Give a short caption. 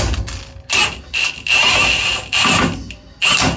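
Cordless Milwaukee impact wrench run in several short bursts with a high motor whine, backing out a driveshaft carrier bearing mounting bolt.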